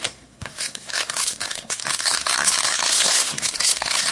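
Foil wrapper of a trading-card pack being torn open and crinkled by hand: a few light clicks of cards being put down, then dense crackling from about a second in.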